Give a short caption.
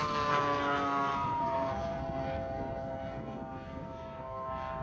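The MT-57 engine of a large radio-control P-51 Mustang model, turning a 21.5 x 10 carbon-fibre propeller, running steadily in flight through loops. Its pitch and loudness rise and fall as the plane circles.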